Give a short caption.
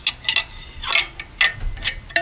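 Irregular clicks and knocks of tools and parts being handled.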